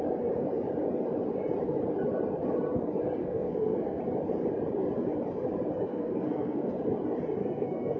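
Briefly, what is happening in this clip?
Steady machine drone.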